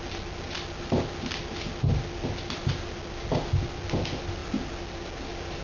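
A Boxer dog nosing and mouthing a raw fish: an irregular run of wet smacks and knocks, the loudest about one and a half seconds in.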